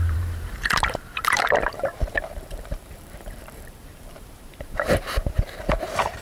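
Seawater sloshing and splashing around a waterproof action camera as it dips into the shallows, with muffled underwater gurgles and sharp splashes, the loudest about a second and a half and one and a half seconds in and again near the end.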